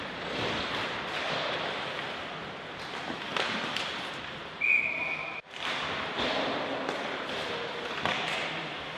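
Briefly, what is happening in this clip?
Game sounds in a sports hall: a steady background noise broken by repeated knocks and thuds.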